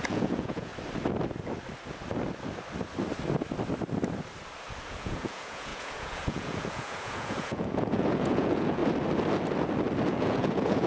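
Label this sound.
wind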